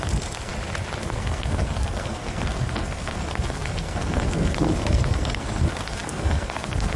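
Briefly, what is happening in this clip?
Steady rain falling on hard surfaces: an even hiss thick with the small ticks of drops.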